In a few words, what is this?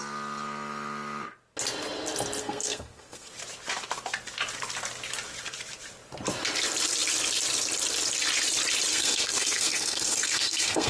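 faucet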